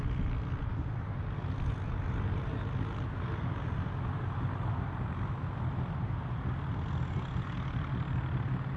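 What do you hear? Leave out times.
John Deere 4440 tractor's turbocharged six-cylinder diesel engine running hard and steady under load while pulling a mouldboard plough.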